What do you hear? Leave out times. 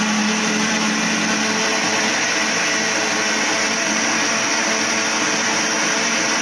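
Blender jar knocked a few times.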